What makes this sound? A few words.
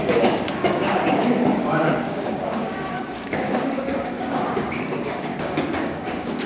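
voices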